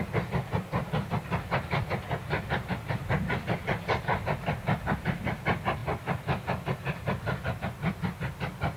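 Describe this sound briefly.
LSWR S15 4-6-0 No. 506 steam locomotive under steam, a fast, even exhaust beat from its chimney over the rumble of the train on the rails.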